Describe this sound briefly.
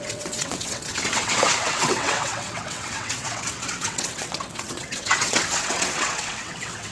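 Running water gushing and splashing on a stone floor as a husky plays in it, with small splashy clicks throughout.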